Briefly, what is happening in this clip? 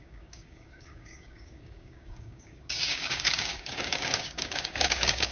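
Two faint clicks.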